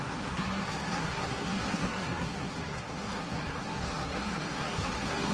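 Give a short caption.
Steady rain falling on a car's windshield and body, heard from inside the car: an even hiss with a low, dull drumming underneath.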